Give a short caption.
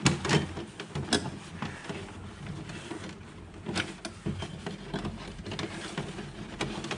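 Irregular clicks, taps and scrapes of stiff electrical wires and hand tools being handled while a phase conductor is wired into a distribution board, with several sharper knocks.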